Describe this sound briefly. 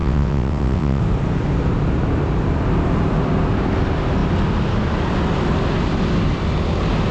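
Steady ride noise on a motorcycle taxi: wind rushing over the microphone, mixed with the motorcycle's engine hum and the surrounding road traffic, the engine pitch shifting slightly now and then.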